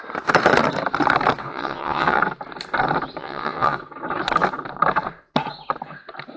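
Footsteps through grass and brush, about two steps a second, with rustling and knocking close to the microphone.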